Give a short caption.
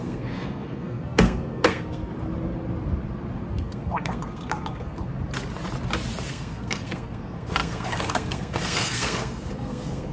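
Table-top handling sounds over a steady low rumble: ceramic bowls and a spoon knocking together, juice poured from a carton into a glass mug, and a paper takeaway bag being handled.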